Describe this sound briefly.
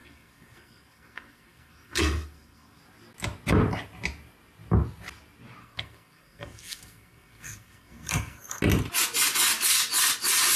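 Hand tools at work on an old chainsaw's stripped-down engine: scattered metal clicks and knocks.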